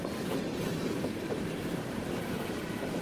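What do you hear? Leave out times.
Freight cars of a CSX train rolling past close by: a steady rumble of steel wheels on the rails.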